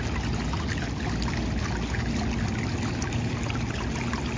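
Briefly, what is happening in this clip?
Fountain water bubbling up from a small jet and splashing into a shallow pool: a steady rush and trickle of water.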